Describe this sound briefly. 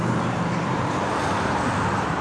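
A motor vehicle passing by on the road.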